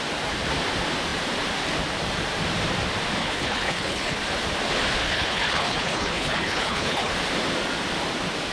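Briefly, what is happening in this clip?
Water falling from a tall waterfall: a loud, steady rush with no break.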